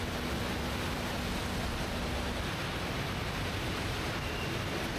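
Steady, loud rushing noise with a low engine rumble from a moving vehicle. A faint steady hum drops out about two and a half seconds in.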